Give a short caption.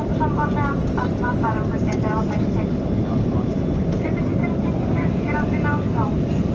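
Steady cabin noise of a jet airliner in flight: a dense, even rumble of engines and airflow. Indistinct voices talk over it at times.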